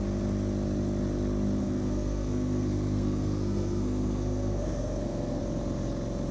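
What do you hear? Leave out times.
Mercury 2.5 hp outboard motor running steadily, pushing the jon boat along.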